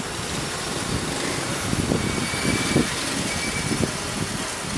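Road traffic on a rain-wet city street: cars and motorbikes running past, with tyre noise on the wet road. A faint thin high whine comes in briefly about two seconds in.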